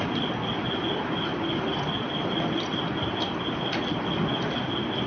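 Steady background hiss with a high, evenly pulsing chirp, and a few soft clicks from hands mixing rice on plates.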